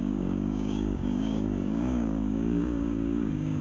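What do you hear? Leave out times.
Yamaha dirt bike engine being ridden hard, revving up and down continuously, its pitch rising and falling with the throttle and gear changes.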